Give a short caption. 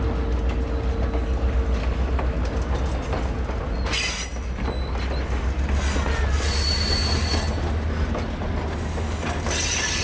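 F40PHM-2C diesel-electric locomotive passing with a train: a heavy diesel rumble, wheels clicking over rail joints, and several short high-pitched wheel squeals.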